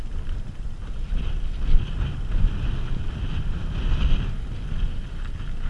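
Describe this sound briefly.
Wind buffeting a GoPro's microphone as a mountain bike rolls over rocky dirt singletrack, with tyre crunch and the bike rattling over bumps.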